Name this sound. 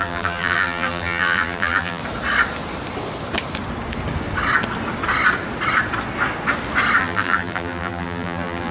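bird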